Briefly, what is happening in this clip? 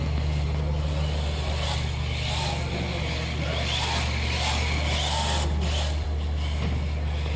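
Rear-wheel-drive RC drift car (Reve-D RDX) sliding round a smooth indoor track, its tyres hissing in repeated bursts as it drifts through the corners, over a steady low hum.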